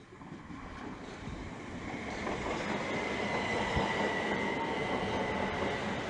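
Class 375 Electrostar electric multiple unit arriving at the station. Its running noise grows louder over the first few seconds and then holds steady, with a high steady tone from about two seconds in.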